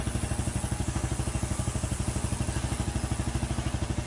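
Sport go-kart engine idling steadily, an even, rapid putter with no change in speed.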